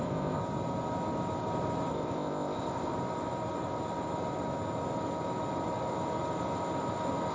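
Steady hum of parked electric trains' onboard equipment, a constant whine of several tones over an even rushing noise, unchanging throughout.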